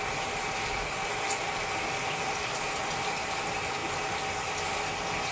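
Aquarium filter running: a steady trickle and bubbling of water with a few faint steady tones from the pump.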